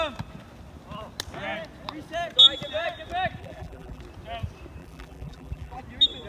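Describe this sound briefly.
Shouts and calls from players on an outdoor soccer field, several short cries overlapping.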